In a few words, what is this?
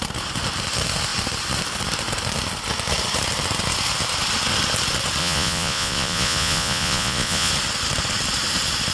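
firework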